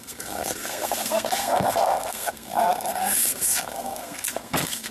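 Protective plastic film being peeled off an Apple TV's casing, crinkling and crackling in uneven patches, with several sharp clicks.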